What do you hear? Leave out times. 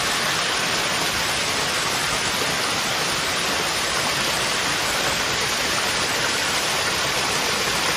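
Small mountain waterfall cascading over rocks into a pool.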